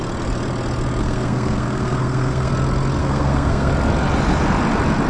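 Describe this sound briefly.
Lyric Graffiti e-bike's electric motor whining under way, its pitch slowly rising and falling with speed, over a steady hum and rush of tyre and wind noise.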